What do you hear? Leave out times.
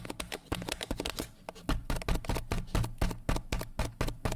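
Fingertips and nails tapping and scratching rapidly on the sealed lid and sides of a plastic cereal cup, close to the microphone.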